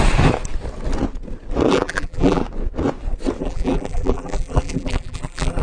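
Bites into a chunk of fluffy freezer frost, crunching and chewing. A dense crunch at the very start is followed by a run of short crunches.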